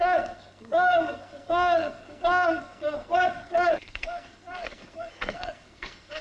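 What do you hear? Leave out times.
Men's voices chanting in the distance.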